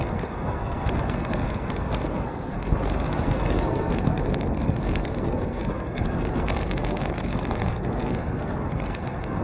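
Steady wind rush on a handlebar-mounted camera's microphone while the bicycle rides along a paved road, with a single small tick about two and a half seconds in.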